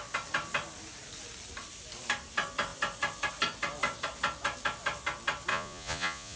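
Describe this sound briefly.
Metal griddle scraper chopping grilled chicken breast into strips on a hot flat-top griddle.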